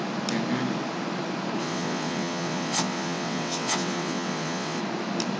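Computer mouse button clicks: four short, sharp clicks spread over a few seconds, with a few fainter ticks between, against a steady faint hiss.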